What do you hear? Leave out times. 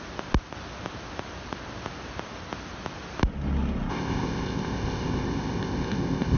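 Car heard from inside the cabin.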